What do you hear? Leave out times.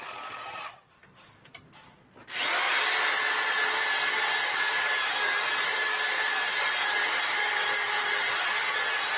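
Electric angle grinder with an abrasive disc running against long-dead cedro rosa root wood: a steady high whine over a grinding rasp.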